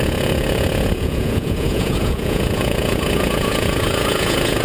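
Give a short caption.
Go-kart engine running at racing speed through a lap, its pitch climbing slowly and dropping back several times, under a dense, steady rushing noise.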